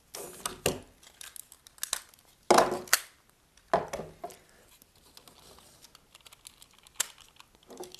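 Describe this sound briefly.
Power Rangers Legacy Megazord toy being handled and reassembled: scattered clicks, knocks and rattles of its plastic parts on a wooden table, with paper rustling from the instruction sheet.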